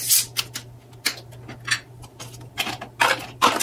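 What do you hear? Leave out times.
Table-top handling: a quick run of light knocks and clicks as paper cups, a plastic cola bottle and a cardboard takeaway chicken box are set down and moved, over a low steady hum.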